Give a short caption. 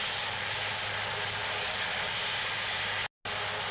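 Twin-turbine Super Puma helicopter running on the ground with its rotors turning: a loud, steady turbine whine and rotor noise over a low hum.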